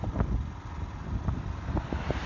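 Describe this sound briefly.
Wind buffeting the microphone of a moving motorbike at road speed: a loud, gusty rumble with frequent pops, the ride's road noise underneath.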